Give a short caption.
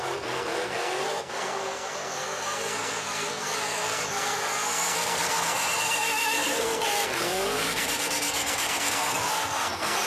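Supercharged burnout car's engine held hard against the rev limiter, its pitch wavering up and down, over the continuous screech of spinning rear tyres.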